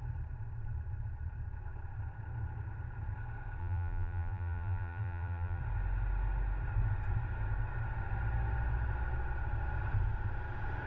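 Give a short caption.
Steady rumble of a car driving along an open road.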